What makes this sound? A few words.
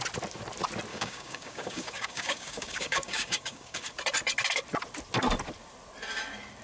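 spatula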